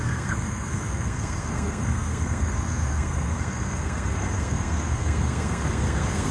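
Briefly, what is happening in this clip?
Yard ambience: a steady high drone of insects over a low hum.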